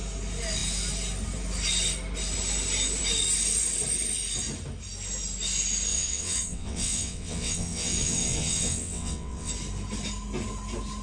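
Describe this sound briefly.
Class 323 electric multiple unit heard from inside the passenger saloon while under way.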